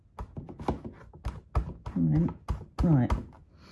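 Clear photopolymer stamp being wiped clean with a baby wipe on an acrylic stamping platform and handled: a run of small clicks and taps, with a couple of short hummed sounds from the crafter partway through.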